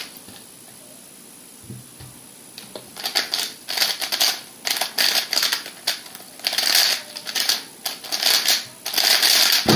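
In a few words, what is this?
Rubik's cube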